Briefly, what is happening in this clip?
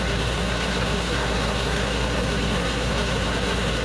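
Honda engine of a DeWalt gas pressure washer running steadily, driving the pump of a drain hydro jetter.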